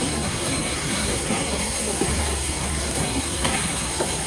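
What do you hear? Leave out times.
Steady running noise inside the cab of Southern Railway 4501, a 2-8-2 Mikado steam locomotive under way.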